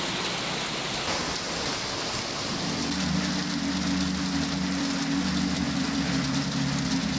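Rain with small hail falling steadily on wet concrete and grass. A low sustained chord joins about three seconds in.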